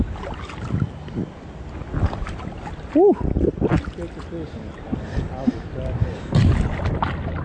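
Creek water sloshing and splashing around an inflatable tube and the rider's legs as it drifts, with scattered small splashes. A man lets out a single loud "woo" about two and a half seconds in.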